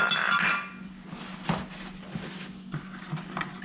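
VW engine lifters clinking against each other and the metal around them: a brief ringing metallic clatter, then a few light clicks.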